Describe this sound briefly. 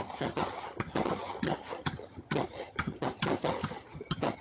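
Fireworks going off: many sharp pops and bangs in quick clusters.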